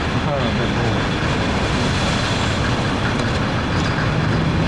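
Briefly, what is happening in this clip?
Steady street traffic noise, with a large vehicle running close by and faint voices underneath.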